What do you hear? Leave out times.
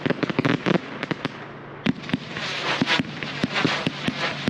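Consumer firework cake firing continuously, a rapid string of sharp pops and bangs as shots launch and burst. The shots break into crackling stars.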